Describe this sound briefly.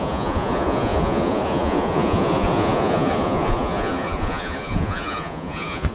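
Steady rushing noise of surf and wind on the microphone at the water's edge.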